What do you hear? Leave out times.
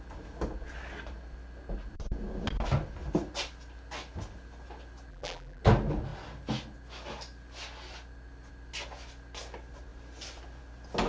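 Household knocks and clatter as someone moves about the room handling things.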